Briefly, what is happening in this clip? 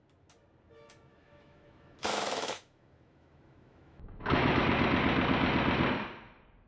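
Maruzen MP5K gas airsoft gun, charged with top gas, firing.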